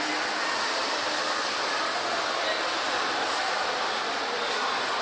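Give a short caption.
Steady background din of a busy indoor shopping mall: an even, loud hiss-like wash with no distinct events and faint voices mixed in.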